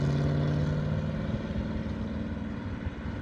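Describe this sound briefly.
Classic cars driving past one after another, among them a 1957 Chevrolet and a first-generation Chevrolet Camaro convertible, their engines accelerating as they pull away.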